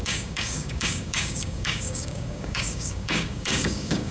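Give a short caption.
Chalk writing on a blackboard: a dozen or so short taps and scrapes of the chalk stick at irregular intervals as an equation is written.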